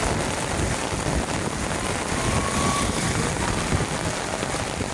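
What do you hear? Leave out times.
Heavy rain pouring down on a flooded street, with wind buffeting the microphone in a steady low rumble.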